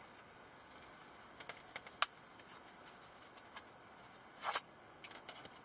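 Handling sounds of a leather knife sheath with a brass snap as a black pocket knife is taken out of it: scattered small clicks and rubs, one sharp click about two seconds in, and a brief scraping rustle near the end.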